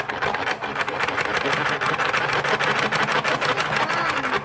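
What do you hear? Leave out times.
Toy spin art machine's electric motor running with a fast, steady buzz as its plastic bowl spins.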